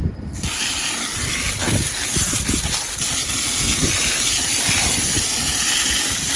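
Water spraying from a garden hose nozzle into a post hole to wet dry-poured fast-setting concrete mix in place: a steady hiss that starts about half a second in, with low thuds underneath.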